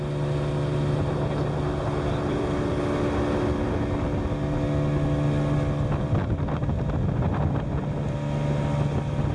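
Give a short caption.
Outboard motor pushing a small boat at speed, a steady engine drone with wind buffeting the microphone.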